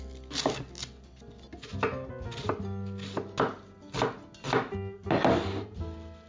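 Chef's knife cutting through an onion and striking a wooden cutting board: a series of sharp chops, roughly one every half second and uneven in spacing. They are loudest just before they stop, about five and a half seconds in.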